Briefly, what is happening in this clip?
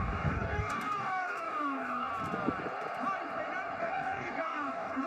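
Televised football match audio playing: overlapping voices over a steady stadium crowd noise.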